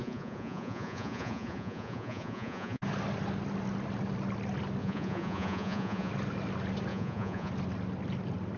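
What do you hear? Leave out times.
Steady drone of a boat's diesel engine over wind buffeting the microphone and water washing.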